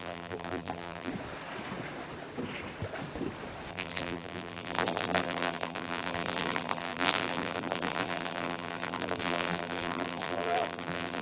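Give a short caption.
Wind buffeting the microphone over choppy water, with repeated splashes and slaps of water around small sailing boats.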